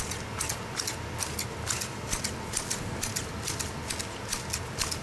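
Garden hand shears snipping rapidly at a leafy shrub: a steady run of sharp clicks, about two a second, with fainter clicks between.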